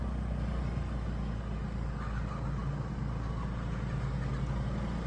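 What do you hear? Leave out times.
Motor vehicle engine running steadily while on the move, a continuous low-pitched sound with no breaks.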